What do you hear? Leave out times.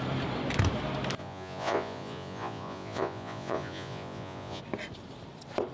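Knife chopping on a wooden cutting board.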